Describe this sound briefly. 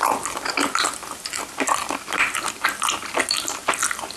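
Close-miked chewing of grilled chicken heart skewers in teriyaki sauce and mayonnaise.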